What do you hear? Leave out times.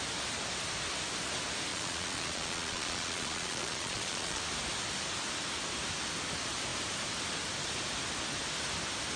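Flash-flood debris flow of muddy water, mud and brush rushing down a rocky channel: a steady, loud rushing noise with no let-up.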